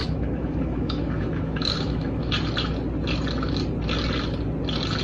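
A person drinking from a water bottle: a series of soft gulps and swallows, about half a dozen, starting about two seconds in.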